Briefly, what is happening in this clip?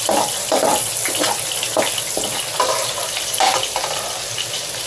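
Minced garlic sizzling in hot oil in a nonstick pan, stirred with a metal spoon that scrapes and taps against the pan many times.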